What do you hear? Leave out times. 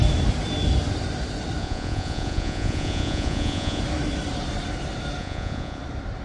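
JR Tokaido Line electric commuter train passing on the track.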